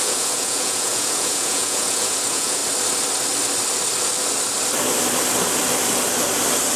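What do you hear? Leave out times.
Kearney & Trecker knee mill running under power, a face mill cutting across the top of a steel railroad rail: a steady whir of spindle and gearing with the hiss of the cutter taking chips.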